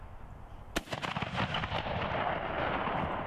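A shotgun shot at a flying pheasant about half a second in, its report trailing off for about two seconds. A fainter crack follows near the end.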